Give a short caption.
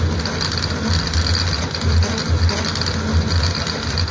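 Custom CoreXY 3D printer printing at high speed, about 600 mm/s with 80,000 mm/s² acceleration: its stepper motors and belts buzz and whir in a quick, ever-shifting pattern as the printhead darts back and forth.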